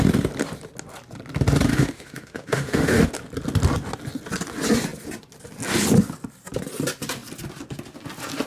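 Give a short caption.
A cardboard shipping case and the shrink-wrapped card boxes inside it being handled and unpacked: irregular bursts of scraping cardboard and crinkling plastic wrap.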